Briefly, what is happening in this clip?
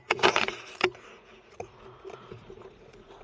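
A .177 sub-12 ft/lb Daystate Delta Wolf pre-charged pneumatic air rifle fires one shot, a single sharp crack with a brief ring.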